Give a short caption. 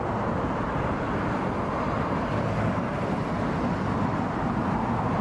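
Jet airliner engines running.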